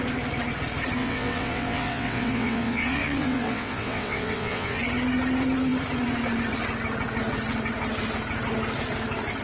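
Tractor's diesel engine running steadily at low speed while hauling a heavily loaded trolley, its pitch and loudness rising briefly about three seconds in and again around five seconds in.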